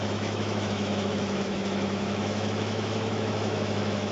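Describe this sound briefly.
Rotochopper MC266 grinder running steadily while processing slash, a deep, even engine hum that holds one pitch and level throughout.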